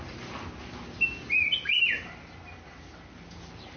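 A caged cang jambul, a crested bulbul-type songbird, sings one short whistled phrase of a few quick notes about a second in, the last note sliding up and then down.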